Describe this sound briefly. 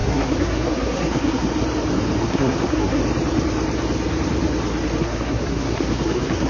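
A boat's engine running steadily, heard from the covered passenger deck, with a constant drone.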